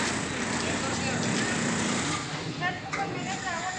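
Indistinct voices in the background over outdoor noise, with a steady low hum that fades out about halfway through.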